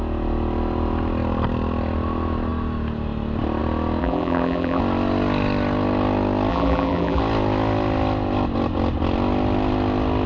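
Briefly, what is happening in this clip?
Yamaha four-wheeler's engine running under way on a dirt trail. Its pitch drops and climbs back several times as the throttle eases off and opens again.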